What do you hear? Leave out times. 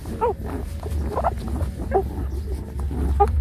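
Nursing puppies squeaking and whimpering.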